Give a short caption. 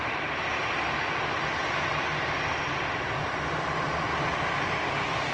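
Jet engines of a taxiing Airbus A340-300, its four CFM56 turbofans at low power: a steady whine and rumble.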